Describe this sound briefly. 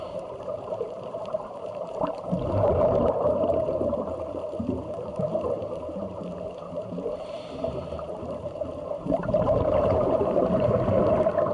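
Scuba diver breathing through a regulator, heard underwater through the camera's housing: a short hiss of each inhalation.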